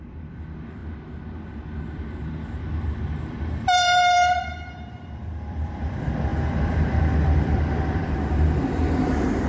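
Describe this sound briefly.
V/Line VLocity diesel railcar approaching and passing through at speed.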